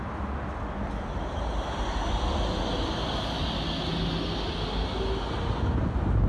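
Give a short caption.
Articulated tram moving off from the stop and running past on the near track: a steady low rumble that slowly grows louder.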